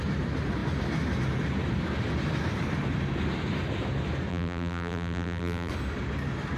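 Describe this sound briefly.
Freight train cars rolling past at close range: a loud, steady noise of steel wheels on rail and rattling cars.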